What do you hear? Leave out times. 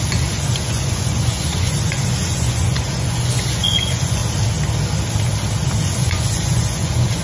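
Shrimp and green beans sizzling in a steel wok while a wooden spatula stirs them, scraping and tapping lightly against the pan now and then, over a steady low hum.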